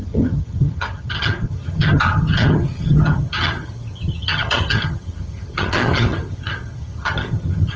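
Irregular scraping and knocking strokes as volcanic ash is scraped and swept off roof tiles, some strokes quick and light, a few louder ones about two and a half and six seconds in.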